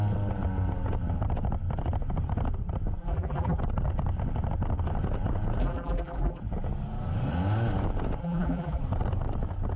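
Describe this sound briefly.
Demolition derby vans' engines revving hard and backing off over and over.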